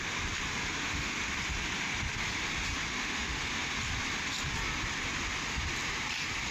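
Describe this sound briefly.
Benlidere waterfall: a steady rush of falling, splashing water, with irregular low thumps underneath.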